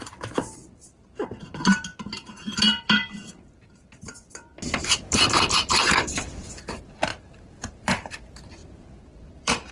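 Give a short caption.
Hand disassembly of an IKEA Fado lamp: sharp clicks, knocks and scrapes as its glass globe shade and plastic bulb holder are handled and a screwdriver is worked on the holder.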